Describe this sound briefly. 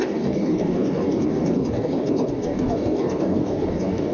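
Bolliger & Mabillard wing coaster train being hauled up the chain lift hill: a steady mechanical rumble of the lift chain with rapid, continuous clicking of the anti-rollback ratchet.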